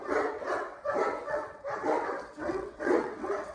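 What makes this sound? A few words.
dog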